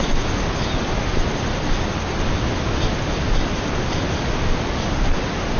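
Horse walking through tall grass, heard from the saddle: soft rustling and dull thuds roughly once a second over a steady hiss.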